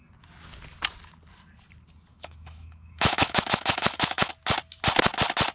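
Airsoft electric gun (AEG) firing two rapid strings of shots, the first starting about three seconds in, with a brief break between them; faint rustling and clicks before.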